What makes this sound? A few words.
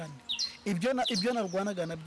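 bird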